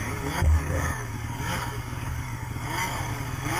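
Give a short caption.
Polaris snowmobile engine heard on board, revving up and down over and over as the throttle is worked through deep powder.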